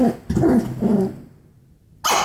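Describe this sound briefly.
Cavalier King Charles Spaniel puppy growling and barking in repeated short bouts at a spring doorstop, with sharp clicks now and then between the bouts.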